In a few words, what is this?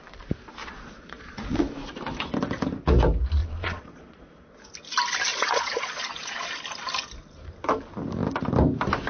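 pouring water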